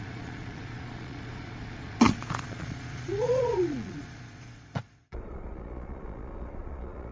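Homemade plastic-bottle rocket launching from its bucket pad: a sudden loud pop and rush as the pressure is released, about two seconds in. About a second later a person whoops with a rising-then-falling 'woo', followed by a short click.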